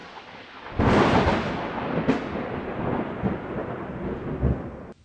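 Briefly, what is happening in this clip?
Thunder.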